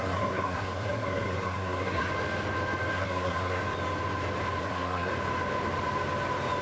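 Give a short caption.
A train running past, a steady unbroken noise of wheels on rails.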